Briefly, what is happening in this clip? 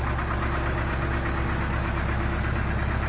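2001 New Holland LB75B backhoe loader's diesel engine running steadily while the backhoe boom is worked to lift a bucket.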